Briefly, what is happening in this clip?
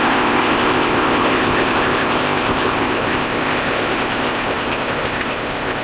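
Steady rain falling, a continuous even hiss with no let-up.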